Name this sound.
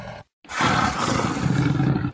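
jaguar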